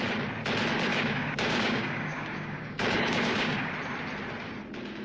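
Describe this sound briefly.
Heavy machine-gun fire.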